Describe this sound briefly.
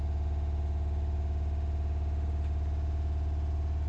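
After a few faint clicks.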